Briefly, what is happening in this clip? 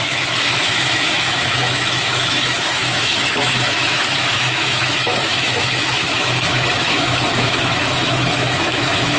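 Potato chunks and prawns frying in hot oil in a non-stick kadai, giving a steady sizzle, while a wooden spatula stirs and turns them.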